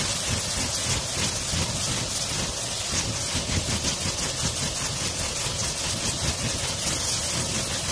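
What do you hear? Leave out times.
Gas torch lit with a click.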